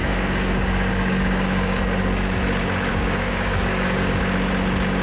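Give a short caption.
Compact tractor engine running steadily while it works its front loader carrying a heavy axle, the engine note shifting to a different speed a few times.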